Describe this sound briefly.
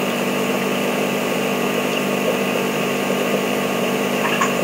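Aquarium pump running with a steady electrical hum.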